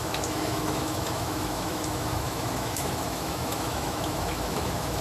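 Cooking oil sizzling steadily as breadcrumb-coated banana-filled bread rolls shallow-fry in a pan, with small scattered crackles and one sharper click about two and a half seconds in.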